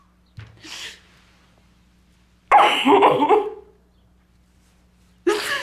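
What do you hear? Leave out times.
A woman sobbing: a series of short crying wails that fall in pitch, broken by gasping breaths.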